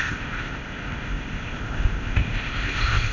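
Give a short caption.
Skis hissing and scraping over hard-packed snow on a downhill run.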